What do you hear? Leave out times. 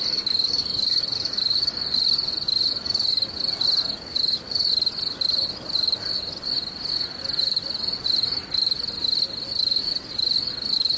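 Cricket chirping in a steady, even rhythm of high-pitched pulses.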